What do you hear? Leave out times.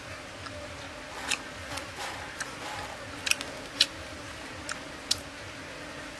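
Close-up chewing and lip-smacking of chicken eaten by hand.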